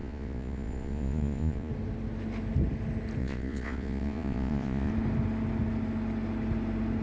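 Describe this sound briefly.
Small workboat's engine running steadily under load as it pushes a laden wooden barge.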